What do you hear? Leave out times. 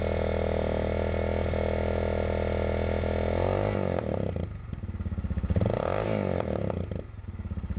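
Suzuki DR650's single-cylinder engine idling just after starting, its speed and note shifting several times.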